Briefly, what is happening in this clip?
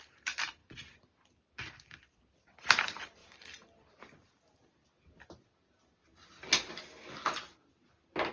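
Small plastic diamond-painting tools (drill tray, pen, wax pot) being picked up, clicked together and set down on a table: scattered clicks, taps and rustles.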